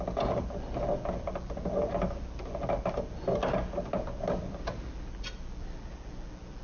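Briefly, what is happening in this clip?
Screws being driven into a rear-projection TV's cooling-fan mount by hand, with irregular clicks and ticks of the screwdriver and of plastic and metal parts being handled.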